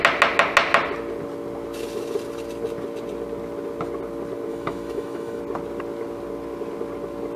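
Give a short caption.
Wooden spoon stirring and knocking minced ham in a nonstick frying pan.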